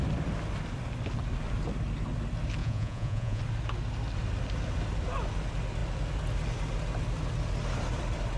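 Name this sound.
truck engine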